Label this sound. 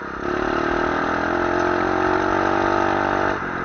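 pit bike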